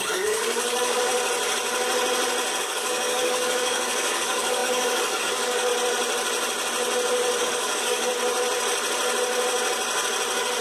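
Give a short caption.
Cetec SM10 airless paint sprayer's 750 W electric motor and pump running under load, a steady whine that wavers regularly, over the hiss of paint leaving the spray gun.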